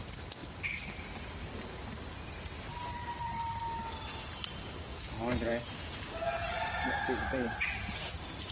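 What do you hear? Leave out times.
Forest ambience: a steady high-pitched insect drone.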